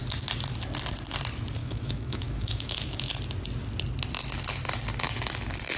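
A cracked tempered-glass screen protector, held on with cured UV (LOCA) glue, being peeled off a phone screen. It gives an irregular run of crackling and snapping clicks as the glass and glue break away.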